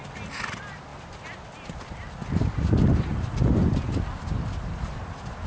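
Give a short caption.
Horse moving on sand arena footing.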